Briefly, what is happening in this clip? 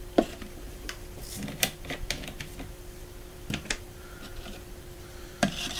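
Handling noises of a paper cup and soda can being picked up and moved on a table: scattered knocks and clicks with a couple of brief rustling hisses, over a steady faint hum.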